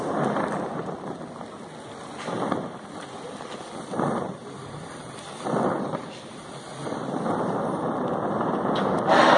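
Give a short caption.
Oxy-acetylene gas-welding torch flame hissing and rumbling while a mild steel filler rod is melted into a weld between mild steel plates.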